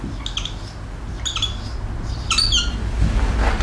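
Marker squeaking on a whiteboard as the answer 559 is written: three short, faint squeaks about a second apart, one for each digit.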